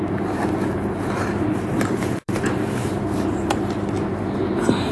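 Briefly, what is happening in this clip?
Steady low background hum with a few faint taps and scrapes of a stylus on a tablet screen.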